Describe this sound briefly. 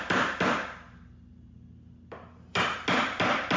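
Hammer beating on a screwdriver to break open the screwed-on end cap of a cardboard shipping tube.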